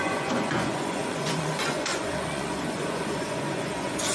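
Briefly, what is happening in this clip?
Spatula and batter spreader knocking and scraping on a jianbing griddle.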